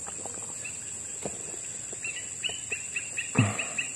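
A small wild creature, a bird or an insect, calling in a rapid run of short, falling chirps, about five a second, from about halfway in. Faint ticks come before it, and a brief louder low sound comes near the end.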